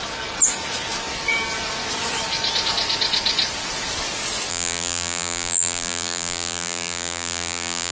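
Outdoor night ambience: a steady hiss, with two short, sharp high chirps about five seconds apart and a brief rapid trill about two and a half seconds in. The chirps are the loudest sounds.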